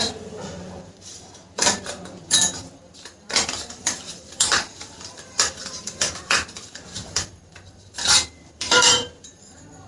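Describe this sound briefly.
Small stainless steel plates clinking and knocking, with light scrapes, as they are picked up, handled and set down while being greased with ghee.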